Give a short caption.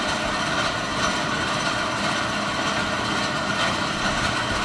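Electric RC buggy's brushless motor (8.5-turn, on a 2S LiPo) running around a dirt track, a steady mechanical whine and drivetrain noise.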